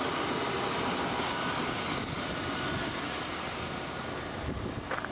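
Chevy 350 V8 in a 1989 Chevy C1500 running steadily with the hood open, heard close up in the engine bay. The sound thins out near the end, with a couple of light knocks.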